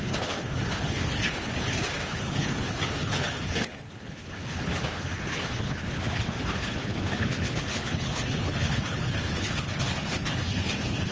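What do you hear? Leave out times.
Freight train of covered grain hopper wagons rolling past close by.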